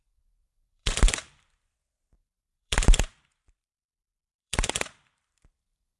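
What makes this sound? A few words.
airsoft pistol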